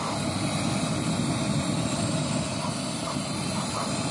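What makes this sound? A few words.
propane torch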